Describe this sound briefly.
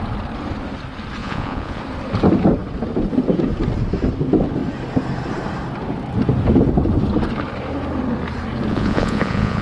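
Mountain bike riding down a dirt trail: wind rushing over the microphone, with irregular knocks and rattles from the rough ground.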